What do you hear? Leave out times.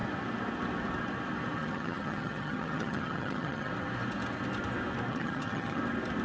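Small ride-on locomotive's engine running steadily as it pulls the train along the track.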